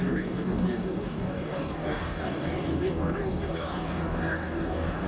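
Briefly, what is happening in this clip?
Steady engine and road noise inside a moving car's cabin, with a constant low hum. Faint talking is heard over it.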